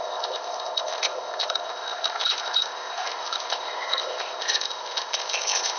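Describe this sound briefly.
Scattered light clicks, knocks and rattles of hands working the plastic PCV breather box and its hose loose in a Honda Civic engine bay.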